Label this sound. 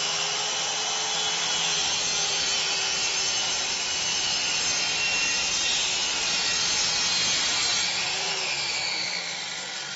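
miter saw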